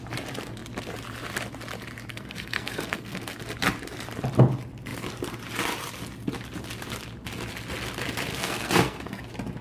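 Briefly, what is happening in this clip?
A plastic postal mailer bag crinkling and rustling as it is opened by hand, with many scattered sharp crackles.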